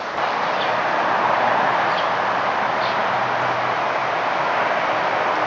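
Steady outdoor background hiss with a few faint, short bird chirps scattered through it. There is a brief click at the very start.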